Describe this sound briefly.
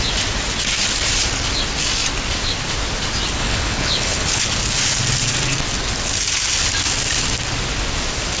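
Dry sand-and-cement lumps being broken apart by hand: crunching and crumbling, with gritty crumbs and dust trickling down.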